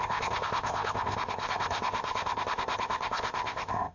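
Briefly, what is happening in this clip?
Hand sawing into a wooden board with a small frame saw in quick, short back-and-forth strokes.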